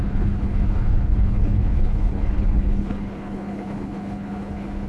there was quite a big gap under the door and the wind was wailing through it, carrying sounds of the village with it. hostel staff moving about on the other side.